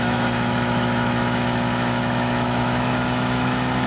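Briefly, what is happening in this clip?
Portable fire pump engine running flat out, a loud, steady engine note whose pitch creeps slightly upward, as it drives water through the attack hoses to the nozzles.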